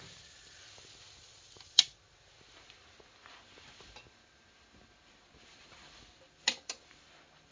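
Two sharp clicks about four and a half seconds apart, the second followed closely by a fainter one, over a faint hiss that drops away at the first click.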